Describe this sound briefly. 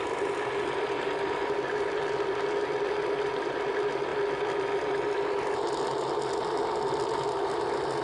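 Electric countertop jug blender running steadily at speed, whipping eggs, sugar and oil into a cake batter, with a steady motor whine.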